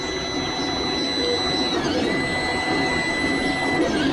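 Anet 3D printer starting a print job: its stepper motors give a steady high whine over a low whir as the bed and print head move. The whine cuts out briefly about two seconds in and glides up in pitch near the end.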